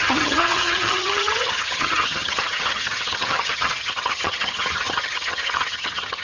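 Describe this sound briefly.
Chicken wings frying in hot oil: a loud sizzle that gradually dies down into scattered crackles and pops.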